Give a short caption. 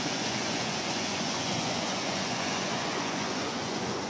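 Fast-flowing moorland stream rushing over rocks and small falls: a steady, unbroken rush of white water.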